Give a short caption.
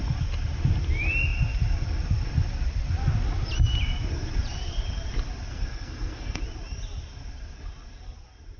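Riverside evening ambience: a steady high-pitched insect drone with a few short, gliding bird calls.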